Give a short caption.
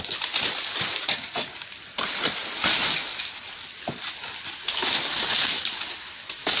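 A long-handled blade striking and cutting the frond bases of an oil palm, with sharp knocks and repeated bursts of crunching and rustling as dry fronds and stalks split and come down.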